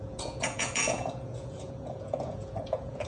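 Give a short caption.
Kitchen utensils clinking: a spoon knocking against dishes.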